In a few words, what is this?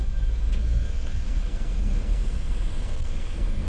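bus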